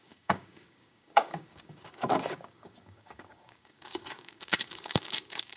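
A few light knocks and a brief rustle as a trading-card pack is lifted out of a cardboard box. Then, from about halfway through, the pack's foil wrapper crinkles and tears as it is pulled open. This pack's seam is heavily glued and hard to open.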